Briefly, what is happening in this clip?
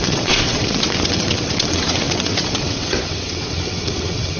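Wood fire burning, a steady crackle with scattered sharp pops from the logs.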